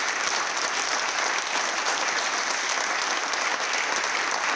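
Sustained applause: many people clapping steadily, dense and even throughout.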